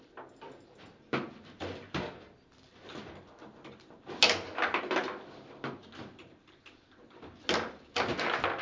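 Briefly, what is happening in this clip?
Foosball table in play: sharp knocks and clacks of the ball striking the hard player figures and table walls, with clusters of rapid rattling as the rods are spun and slammed, and quieter gaps while the ball is held. A goal is scored during these exchanges.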